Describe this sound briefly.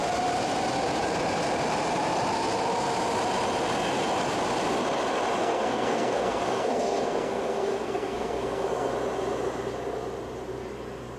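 BART train pulling out of the station.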